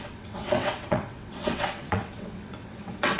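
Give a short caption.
Kitchen knife and dishes knocking and clinking in irregular strokes while salad vegetables are cut.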